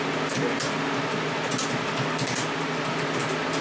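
A few light, irregular clicks of typing on a computer keyboard, over a faint steady hum.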